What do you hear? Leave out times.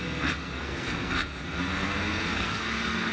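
A line of motocross dirt bikes at the starting gate, engines running with uneven throttle blips.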